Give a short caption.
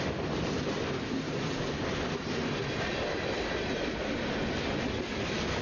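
Cars of a mixed freight train (autoracks, hoppers and tank cars) rolling past close by: a steady, loud rumble of steel wheels on rail, with occasional sharp clacks over the rail joints.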